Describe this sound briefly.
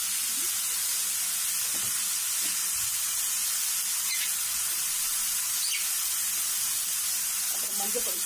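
Sliced onions and green chillies sizzling steadily in hot oil in a kadai, with a couple of sharp taps of a wooden spatula against the pan.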